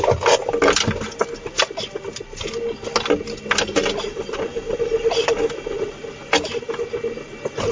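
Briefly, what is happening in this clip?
Hands handling and fitting wooden boards and trim, making irregular clicks, taps and light scrapes of wood on wood, over a faint steady hum.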